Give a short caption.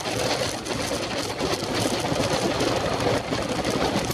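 Wind rushing and buffeting over a bike-mounted camera's microphone at road-sprint speed, about 50–70 km/h, with a fast mechanical rattle from the road bike's tyres and drivetrain on the tarmac.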